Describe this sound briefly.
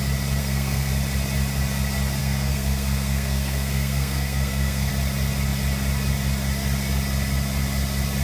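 Cabin drone of an LC-130 Hercules ski plane's four turboprop engines and propellers heard from inside the cargo hold.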